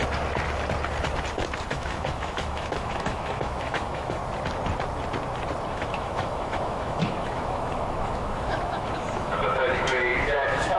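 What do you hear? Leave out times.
A horse trotting in hand on a gravel lane: a run of sharp hoofbeats crunching on the gravel, with the handler's running footsteps alongside.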